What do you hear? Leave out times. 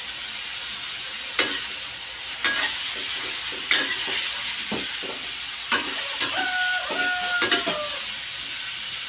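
Chicken and pork frying in a wok with a steady sizzle.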